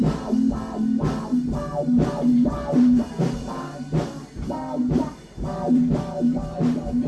Qualla Dr. Boulder, CO - EggHouse